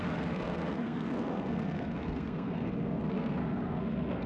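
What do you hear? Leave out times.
Lockheed Martin F-35 Lightning II's single Pratt & Whitney F135 jet engine running in afterburner, a loud steady roar.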